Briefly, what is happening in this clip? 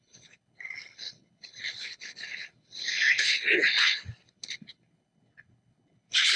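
Tip of a squeeze bottle of liquid glue dragged across patterned paper as glue is laid down.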